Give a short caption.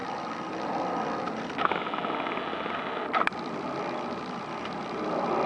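Steady distant engine noise, a rumbling hiss with a faint high tone running through it. A few short sharp clicks cut in along the way.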